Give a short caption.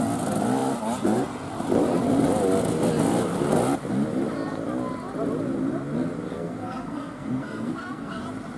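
Enduro dirt bike engines revving under load as riders climb and jump.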